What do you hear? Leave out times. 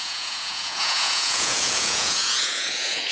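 Firework thrust tubes burning with a loud, steady rushing hiss as they drive a pumpkin along a rail.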